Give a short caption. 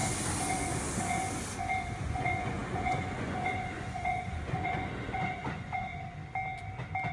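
Japanese level-crossing warning bell ringing in steady, evenly spaced strikes.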